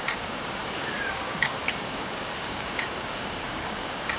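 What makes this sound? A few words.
forest ambience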